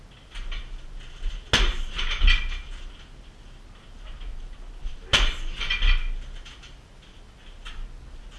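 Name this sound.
heavy bag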